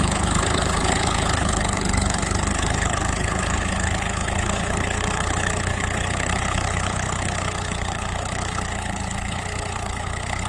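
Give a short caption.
Swaraj 963 FE tractor's three-cylinder diesel engine running steadily while pulling a tine cultivator through soil. It grows gradually fainter as the tractor moves away.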